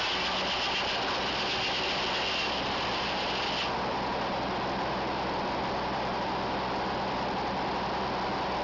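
Circular sawmill running, a loud, steady mechanical drone with a hum underneath. The high hiss drops away about halfway through.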